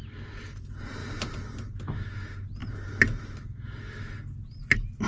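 Close, heavy breathing with a few sharp snips of cutters cutting through the truck's wiring harness, the loudest about three and five seconds in.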